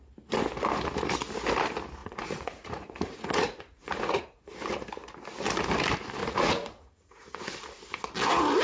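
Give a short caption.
Zipper on a clear vinyl toy-storage bag being pulled open in a series of noisy strokes with short pauses, mixed with the vinyl rustling as it is handled.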